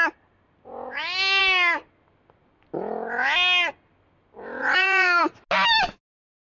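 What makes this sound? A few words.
cat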